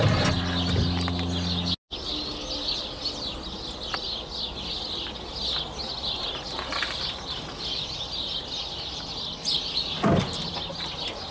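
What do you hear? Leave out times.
Small birds chirping continuously in the background.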